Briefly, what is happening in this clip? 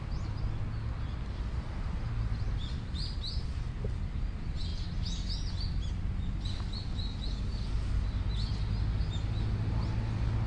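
Small birds chirping on and off, short high calls scattered throughout, over a steady low background rumble.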